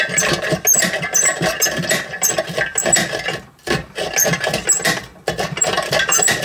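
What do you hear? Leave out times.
Vintage hand-cranked rotary nut chopper grinding pecans.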